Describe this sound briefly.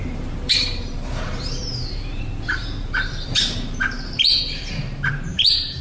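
Northern mockingbird singing: a fast, varied string of short whistled sweeps and chirps, with each phrase repeated a few times before the next.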